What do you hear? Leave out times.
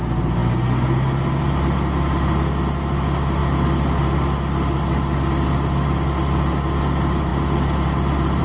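Vermeer 630 stump grinder's air-cooled engine running steadily with the cutter wheel out of the stump.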